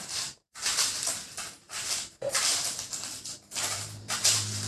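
Ice cubes clattering and scraping as they are spooned out of a plastic tub into a hollowed-out watermelon half, in a run of short rattling bursts. A steady low hum comes in about three and a half seconds in.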